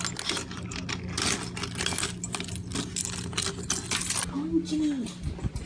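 A bunch of keys jangling and clicking as a key is worked in a small mailbox lock, a rapid run of clicks for the first four and a half seconds.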